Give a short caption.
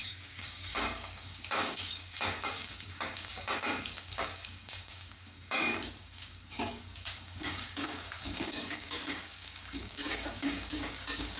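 Whole spices (dried red chillies, bay leaf and seeds) sizzling in a little hot oil in a stainless steel pan.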